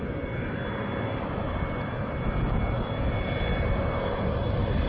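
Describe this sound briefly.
Twin-engine jet airliners on final approach passing low overhead.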